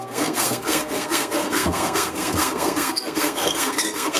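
Handsaw cutting through a lime-wood bowl blank in quick, even back-and-forth strokes, stopping suddenly near the end.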